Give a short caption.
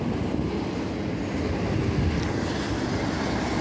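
Double-stack container freight train rolling past at close range: a loud, steady rumble of steel wheels on the rails.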